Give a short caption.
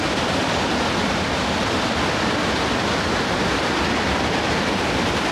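Ocean surf: a steady rushing of waves breaking and washing in.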